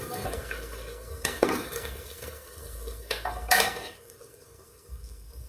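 Metal serving spoon clinking and scraping inside an aluminium pressure cooker as pieces of stewed beef rib are scooped out, with a few sharp clinks, the loudest just before three and a half seconds in.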